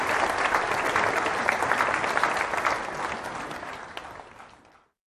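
Large audience applauding. The clapping fades away over the last couple of seconds and stops about five seconds in.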